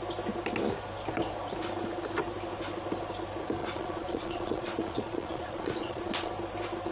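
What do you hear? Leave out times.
Aquarium water dripping and trickling with irregular small splashes over a steady low hum from the tank's filter or pump.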